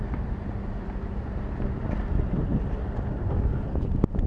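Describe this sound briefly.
Wind buffeting a moving camera's microphone, with frequent knocks from jostling.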